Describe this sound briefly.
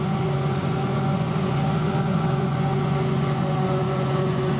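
Self-propelled forage harvester chopping standing maize, its engine and chopper a steady drone with a constant hum, mixed with the tractor and trailer running alongside it.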